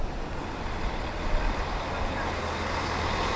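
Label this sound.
vehicle engine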